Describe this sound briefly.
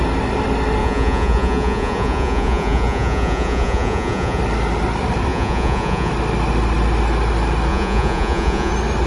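MC10 single-drum road roller's diesel engine running steadily at a constant drone, with a deep low rumble.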